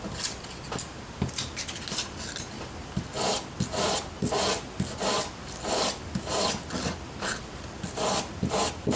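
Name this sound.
foam scraping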